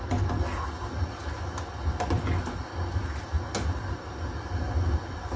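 A silicone spatula stirring noodle soup in a stainless-steel saucepan: scattered soft clicks and taps against the pot, with a brief louder scrape near the end, over a steady low hum.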